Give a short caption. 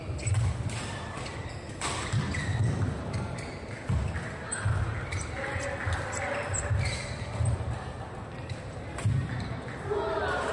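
Badminton rally: several sharp racket strikes on the shuttlecock, short squeaks of shoes on the court mat, and thudding footfalls as the players move.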